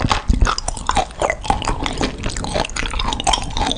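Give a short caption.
Close-miked eating of crispy fried daechang (beef large intestine): wet, clicking chewing throughout.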